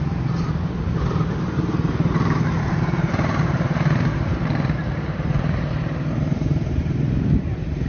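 Quarter midget race cars' small engines running together as a pack around a dirt oval, a steady buzzing drone that swells slightly as the cars come through the turn.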